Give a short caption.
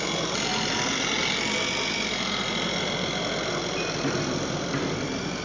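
Radio-controlled scale Steiger Panther tractor driving across loose soil: a steady engine-like running sound with a thin, high whine that wavers a little in pitch.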